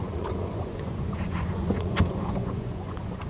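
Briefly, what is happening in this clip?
Low steady rumble of wind and water around a bass boat, with scattered light clicks and knocks.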